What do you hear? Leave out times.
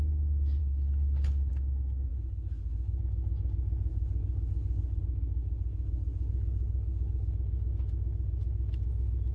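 GM LS V8 in a 1992 Chevy pickup starting up, catching almost at once at a fast idle.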